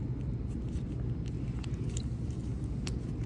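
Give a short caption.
Mayonnaise squeezed from a plastic sachet onto kimbap: soft squishing with a few sharp crinkles and clicks from the sachet and foil wrapper. A steady low hum runs under it.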